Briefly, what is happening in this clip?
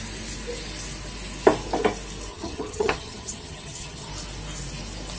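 Dried red chillies frying in hot oil in a small tempering pan: a faint, steady sizzle.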